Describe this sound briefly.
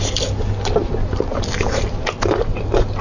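Close-up biting and chewing of saucy braised sheep meat: wet mouth sounds with irregular sharp clicks and short bursts. A steady low hum runs underneath.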